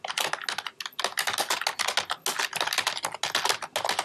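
Typing on a computer keyboard: a quick, even run of key clicks, about five to seven a second, as a short phrase is typed out.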